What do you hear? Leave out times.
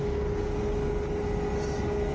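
Sany SYG5230THB 370C-8 truck-mounted concrete boom pump running as its boom unfolds: engine rumble under a steady hydraulic whine.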